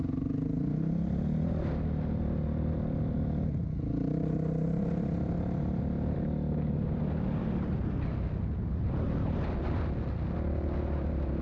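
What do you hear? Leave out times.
A motor vehicle's engine running under way, its pitch rising and falling with the throttle several times.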